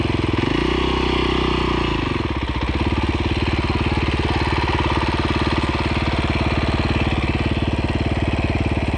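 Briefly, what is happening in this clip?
KTM dirt bike engine running at steady revs.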